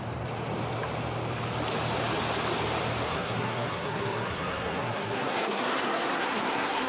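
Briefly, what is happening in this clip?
Ocean surf washing up over wet sand.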